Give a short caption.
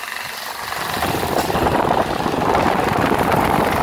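Cadence Ventilar Eros Supreme table fan running at medium speed, the rush of its blades and air swelling and fading several times.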